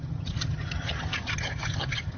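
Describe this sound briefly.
Aluminium foil crinkling and a knife scraping and cutting into a foil-wrapped catfish baked in campfire coals: a string of soft crackles and clicks.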